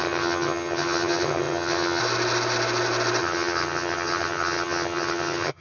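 Benchtop drill press running and drilling a 3/8-inch hole through a metal brake pedal part, the bit following a pilot hole. It gives a steady motor hum with cutting noise that stops suddenly just before the end.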